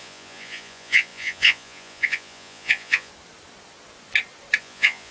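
Repaired glass-door lock worked by a square spindle turned in its follower: sharp metallic clicks, about a dozen, several in pairs, as the mechanism is turned and springs back on its newly fitted wire spring. The lock is working properly.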